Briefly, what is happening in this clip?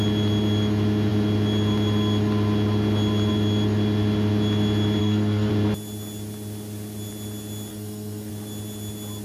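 Steady drone of a Piper Archer's four-cylinder Lycoming engine and propeller in flight, heard inside the cabin.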